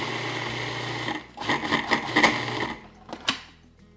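Cuisinart food processor chopping basil and parsley for pesto: the motor runs steadily for about a second and a half, then in a few uneven surges for another second. A few sharp clicks follow near the end.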